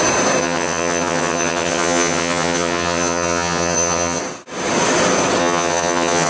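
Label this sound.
carpet cleaner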